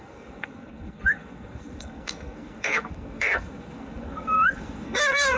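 Indian ringneck parrot giving a string of short chirps and clicks, two longer falling calls in the middle, and a louder drawn-out call near the end.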